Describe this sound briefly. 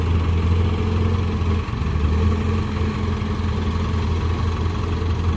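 Hino Dutro dump truck's diesel engine idling.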